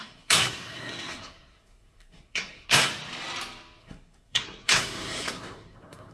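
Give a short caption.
A few short bursts of a cordless power tool spinning out the 13 mm bolts that hold a car's underbody panel.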